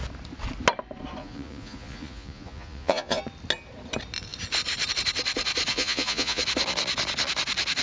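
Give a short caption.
Camp cooking over a wood fire.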